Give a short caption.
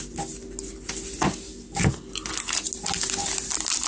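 A few sharp card clicks and taps.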